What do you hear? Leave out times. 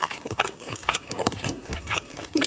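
Close-miked mouth sounds of someone eating spicy pork and kimchi stew: steady wet chewing and crunching with many small smacks and clicks, and a few louder clicks along the way.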